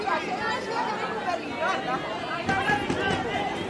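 Several spectators talking at once, an unbroken babble of overlapping voices with no single clear speaker.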